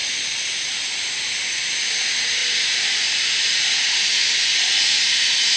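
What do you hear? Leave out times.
Dense, steady high-pitched chorus of cicadas and other jungle insects.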